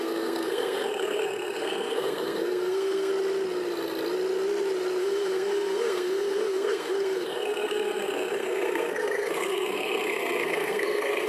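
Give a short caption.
Simulated V8 engine sound for a Tamiya M1025 Hummer RC truck, running continuously.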